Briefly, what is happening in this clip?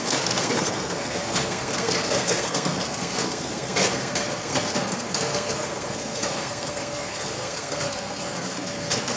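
Massey Ferguson 275 tractor driving a rotary tiller through grassy soil: a steady engine and drive whine under the clatter of soil and clods thrown against the tiller.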